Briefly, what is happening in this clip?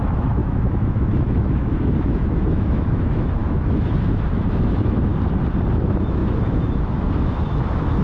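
Car driving: a steady rumble of tyre, road and wind noise, with no speech.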